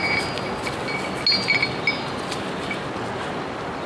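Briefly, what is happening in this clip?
Light metallic clinks in three short clusters, each with a brief high ringing, from the steel screw shaft of an Orange vise and the parts on it being handled while O-rings are fitted.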